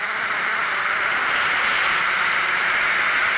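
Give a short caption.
Multirotor drone's motors and propellers running steadily, heard through its onboard camera as a loud, even whir.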